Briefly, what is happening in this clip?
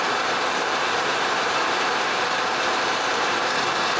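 Colchester metal lathe running with a steady whine.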